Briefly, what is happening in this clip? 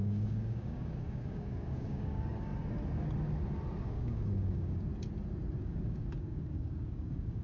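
Cadillac XLR-V's supercharged 4.4-litre Northstar V8 heard from inside the cabin on a short drive.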